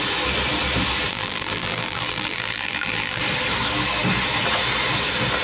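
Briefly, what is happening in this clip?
Tap water running steadily, splashing over cupped hands and a parrot's wet feathers into a basin.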